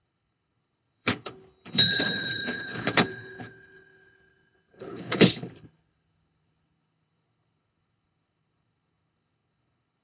caja registradora
open and close a cash register
cash, money, register